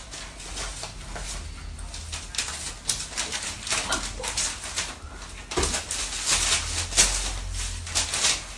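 A dog moving about close by: irregular clicks and rustles that grow busier in the second half, with a brief whine near the end.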